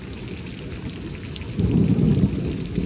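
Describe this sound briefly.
Rain falling steadily, with four rolls of thunder.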